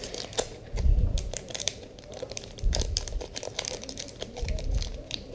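Foil Pokémon booster pack wrapper crinkling and crackling as it is handled and torn open, with three low thumps of handling about one, three and nearly five seconds in.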